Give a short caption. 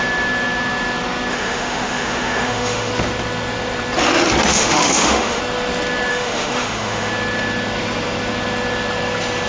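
Steel tubing being handled at the bender.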